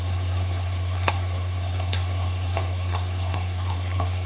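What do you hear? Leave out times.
A dog gnawing a raw veal breast bone.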